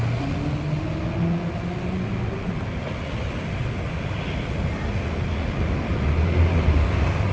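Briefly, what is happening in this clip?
Low rumble of road traffic.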